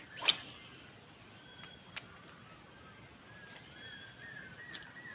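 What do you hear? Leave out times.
Steady high-pitched drone of insects.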